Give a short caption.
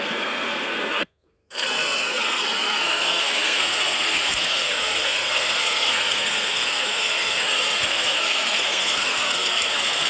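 Heavy rain pouring onto a swimming pool and the garden foliage around it, a steady hiss of water.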